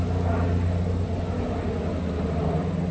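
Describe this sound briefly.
Twin-engine turboprop airliner flying overhead.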